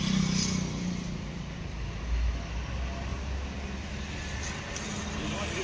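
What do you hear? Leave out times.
Street ambience with a steady low motor rumble.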